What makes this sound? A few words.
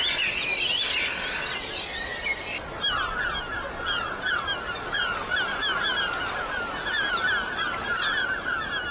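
birds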